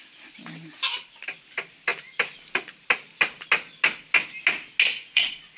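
Hammer driving nails into plywood boarding over window openings: steady, evenly spaced blows about three a second, starting about half a second in and growing louder.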